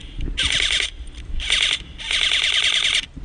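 Airsoft rifle firing full-auto: four bursts of rapid, evenly spaced mechanical clacks, the third and longest lasting about a second.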